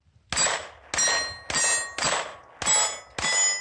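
Six handgun shots in a steady string about half a second apart, each one ringing a steel target as the bullet hits.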